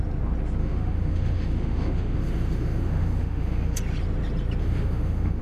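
Steady low engine and road rumble of a moving vehicle, heard from inside the cabin, with a single sharp click about three and a half seconds in.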